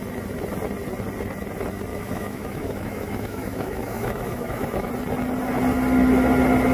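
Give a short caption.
Motorboat running at speed, its engine mixed with the rush of the wake and water.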